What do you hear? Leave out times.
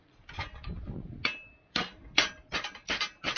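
Hammer striking steel parts of a John Deere 33 hay elevator: a couple of scattered clanks.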